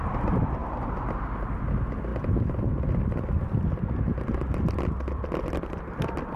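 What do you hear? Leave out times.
Wind buffeting the microphone of a camera carried on a moving bicycle, with tyre noise on asphalt and the bike's rattles and knocks.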